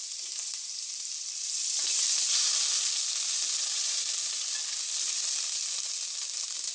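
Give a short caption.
Onion and garlic paste sizzling in hot oil in a kadai as a wooden spatula stirs it: the masala being fried down.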